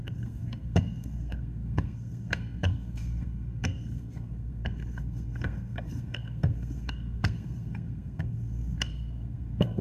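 Wooden handled rolling pin rolled back and forth over a clay slab, its ends riding on wooden thickness guides, giving irregular clicks and knocks about one or two a second over a low steady hum.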